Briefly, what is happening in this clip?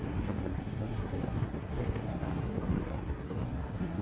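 Wind buffeting the microphone of a camera on a moving motorcycle: a steady rushing noise at road speed.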